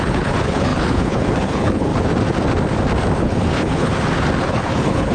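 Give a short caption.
Kawasaki Ninja ZX-10R's inline-four engine droning at a steady cruising speed, under a loud, even rush of wind over the microphone.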